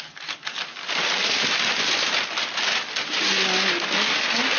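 Paper sewing pattern rustling and crinkling as it is handled, a dense crackling rustle that starts about a second in.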